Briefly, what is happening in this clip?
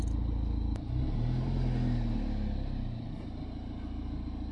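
BMW F30 320i ED's N13 1.6-litre turbocharged four-cylinder engine running at the exhaust, revved up and down several times.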